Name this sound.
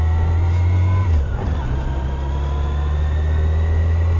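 motorcycle engine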